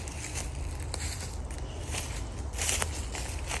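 Footsteps on dry leaf litter, a soft step roughly every second, over a steady low rumble on the phone microphone.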